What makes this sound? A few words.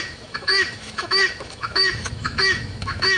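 bird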